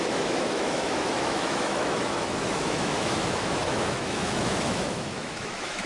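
Ocean surf: waves breaking and washing in a steady rush that eases off slightly near the end.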